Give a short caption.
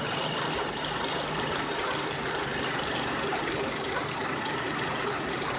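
Steady drone of a vehicle's engine with road noise, heard from on board while driving along a street.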